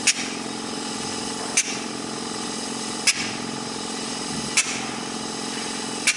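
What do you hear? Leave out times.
Micro-particle high-pressure essence-injection facial machine running with a steady hum.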